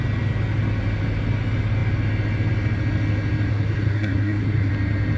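MD-88 airliner's rear-mounted Pratt & Whitney JT8D turbofan engines running, heard inside the cabin as a steady, loud rumble and rush with a faint steady whine over it.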